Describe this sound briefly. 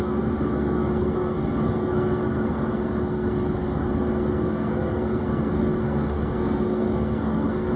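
Airbus A319 jet engines and airflow heard inside the cabin during the climb after takeoff: a loud, steady rush with a few held humming tones underneath, unchanging throughout.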